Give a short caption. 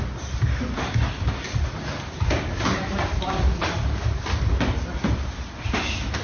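Full-contact karate sparring: irregular, rapid thuds and slaps of punches and kicks landing on bodies, with bare feet striking and shuffling on the floor, over a heavy, uneven low rumble.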